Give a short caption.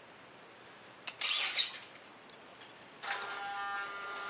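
Electric motors of a small tank-tracked robot with a servo-driven robot arm whirring as the arm swings out and lowers and the robot edges forward.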